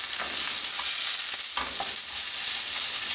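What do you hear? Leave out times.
Crushed coconut paste sizzling in hot oil in a nonstick pan while a wooden spatula stirs it.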